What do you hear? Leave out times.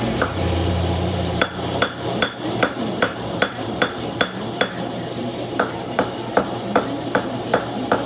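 Hand hammer striking hot steel on a post anvil while forging a knife blade.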